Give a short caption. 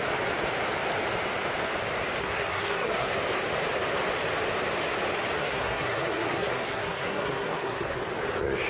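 River water rushing steadily past a gravel bar: a constant, even hiss.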